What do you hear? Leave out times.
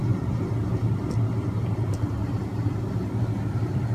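Homemade magnet-motor rig running: its spinning magnet rotors and generator wheels, driven by a small 12 V electric motor, give a steady low mechanical hum.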